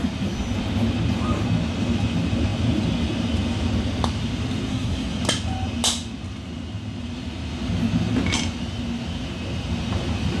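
Hard 3D-printed plastic model parts being handled and fitted together, with a few sharp clicks and taps, the loudest about five and a half seconds in, over a steady low hum.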